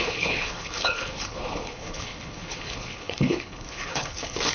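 Hands pulling apart a whole rotisserie chicken: soft tearing of the meat and skin with many small crackles and clicks, and a brief louder sound about three and a half seconds in.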